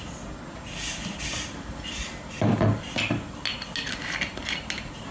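Coconut oil poured faintly from a bottle into a jar of dried grated carrot. About halfway through come two sharp knocks as the bottle is set down on the table, then light clicks and taps, and a louder knock at the very end.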